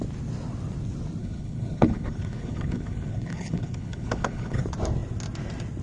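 Handling and movement noise on a phone microphone: a steady low rumble with a few scattered light clicks and taps, the sharpest about two seconds in.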